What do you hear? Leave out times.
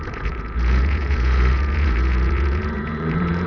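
Motorcycle engine under heavy low wind rumble, pulling away from a standstill and accelerating up through the gears.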